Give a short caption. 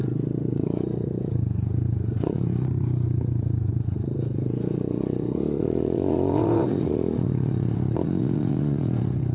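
125 cc pit bike's single-cylinder four-stroke engine running under the rider on a rough dirt trail, its note shifting with the throttle.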